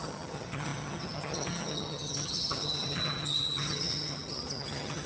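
Basketball game play on an indoor court: the ball bouncing in repeated knocks, with sneakers squeaking in short high-pitched chirps.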